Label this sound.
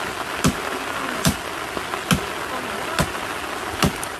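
chopping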